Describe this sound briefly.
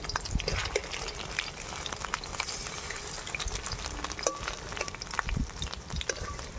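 Battered taro fritters frying in hot oil in a metal wok, with steady sizzling full of small pops, while a steel spatula scrapes and clicks against the wok as the pieces are moved.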